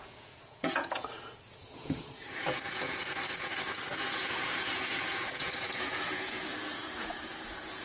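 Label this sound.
kitchen faucet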